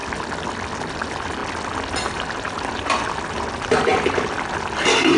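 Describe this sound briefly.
Chicken gravy simmering in a blackened wok, a faint steady bubbling hiss.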